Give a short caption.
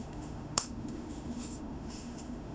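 Fingers handling a pink plastic toy hand mirror.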